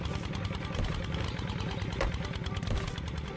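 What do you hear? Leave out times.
A small engine idling steadily with a low, regular chug.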